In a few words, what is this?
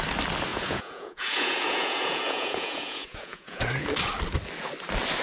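pump sack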